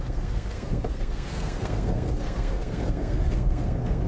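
Steady low rumble of engine and road noise inside the cabin of a Subaru Impreza Sport while it drives.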